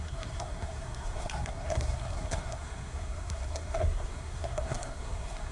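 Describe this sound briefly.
Squirrel picking through a tray of birdseed close up: irregular small clicks and crackles of seeds and hulls being moved and bitten, over a low steady rumble.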